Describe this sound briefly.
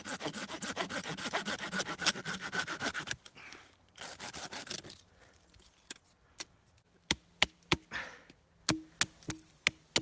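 Folding pruning saw cutting through a wooden stick on a stump, rasping back-and-forth strokes in several bursts with short pauses between.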